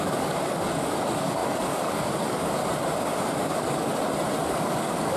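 Steady rushing of water from an artificial waterfall pouring down a rock wall.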